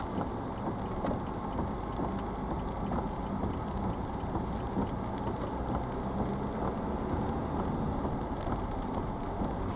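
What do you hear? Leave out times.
Steady running noise of a vehicle driving at low speed on a wet road, engine and tyre noise heard from inside the cab.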